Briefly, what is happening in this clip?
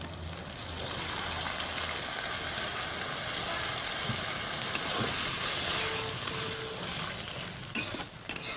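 Onions, green chillies and garlic paste sizzling in hot oil in a metal karahi, while a spatula stirs and scrapes the pan, with sharp clicks where it knocks against the metal now and then.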